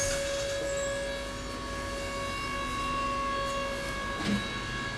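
Inside a tram car: a steady running hum with a level electrical whine from the tram's drive as it moves off after the doors close, and a single knock about four and a half seconds in.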